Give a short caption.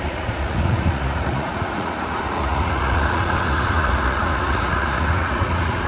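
Rolls-Royce Trent XWB jet engines of an Airbus A350-900 running as the airliner rolls along the runway.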